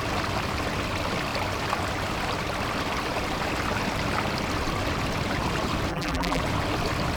Cleveland Way, Whitby, UK - water flowing from a culvert ...
water flowing from a culvert ... SASS ... background noise ...
England, UK, 12 July 2019, 10:25